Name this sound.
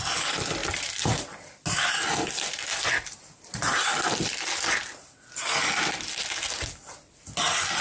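potato masher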